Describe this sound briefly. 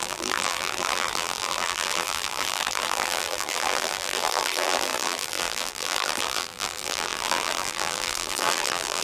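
Plastic bubble wrap crinkling and rustling as it is handled and pulled about, irregular and continuous, with a few sharper, louder crackles.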